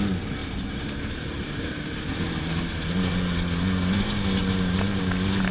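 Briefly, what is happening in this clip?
Safari race car's engine heard from inside the cockpit, driven hard: its pitch climbs and drops back again and again as the driver works through the gears, over a steady rush of road and wind noise.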